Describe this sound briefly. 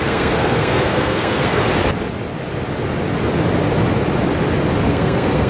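Ocean surf breaking and washing over the rocks and shore: a steady, continuous rushing noise with no distinct single events.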